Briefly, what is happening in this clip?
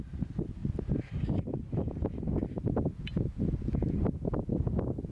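Footsteps and scuffs on bare summit rock while walking.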